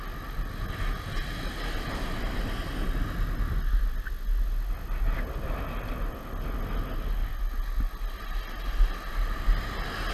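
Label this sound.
surf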